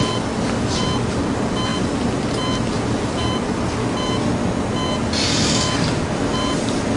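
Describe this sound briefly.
Medical patient monitor beeping steadily with short, evenly spaced beeps over a low background hum.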